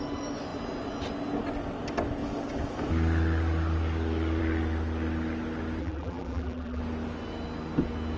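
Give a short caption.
Island Line Class 484 electric train on the move at a platform: a rumble with thin steady whines.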